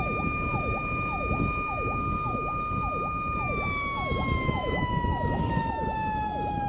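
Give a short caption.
Fire truck siren wailing.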